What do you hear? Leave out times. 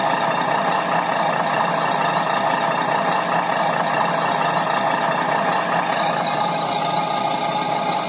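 Simulated truck diesel engine sound from an RC sound module, played through a small speaker in the cab of a 1/14 Mercedes-Benz RC truck. It idles steadily.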